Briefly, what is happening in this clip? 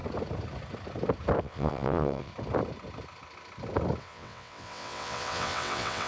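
Farm tractor's diesel engine idling.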